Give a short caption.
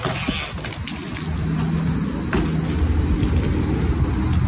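BMX bike on a concrete floor.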